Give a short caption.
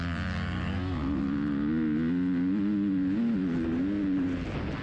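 Motocross bike engine being ridden hard, revving up and dropping back again and again as the rider accelerates, shifts and rolls off.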